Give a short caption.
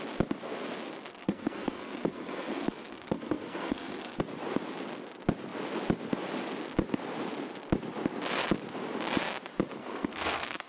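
Aerial firework battery ('Gandalf's Fireworks', SUF10012) firing a continuous barrage: sharp bangs and dense crackling.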